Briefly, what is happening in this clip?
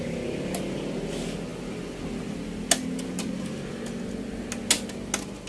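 Scattered sharp clicks and light knocks of plastic and metal as an LED TV's frame and panel are pried and handled during disassembly.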